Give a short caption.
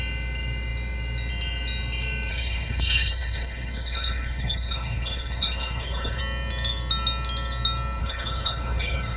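Hand-held chimes swayed and shaken, with many small bright metal notes ringing and overlapping.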